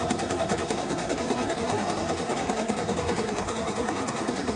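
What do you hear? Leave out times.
ALFA domestic sewing machine running steadily at speed, sewing a zigzag stitch along the edge of two layers of cotton. It gives a fast, even chatter of needle strokes without a pause.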